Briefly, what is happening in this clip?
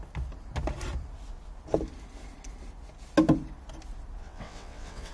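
Handling noise from a jump starter and its clamps being moved about in a car's boot: light knocks and rustles.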